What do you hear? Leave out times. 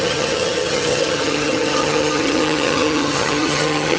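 X'trapolis 100 electric multiple unit's traction motors whining as it moves along the platform, the pitch falling.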